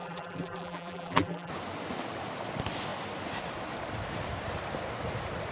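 Steady rush of a mountain stream running over rocks, with a single sharp click about a second in.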